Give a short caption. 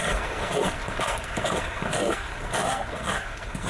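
Hybrid pangasius catfish splashing and thrashing at the pond surface in a feeding frenzy over pelleted feed: many sharp slaps and splashes over a steady churning of water.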